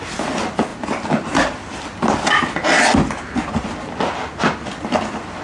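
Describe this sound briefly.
Hands handling a cardboard laptop box and the foam packing inside it: rustling and scraping of cardboard and packing with scattered knocks.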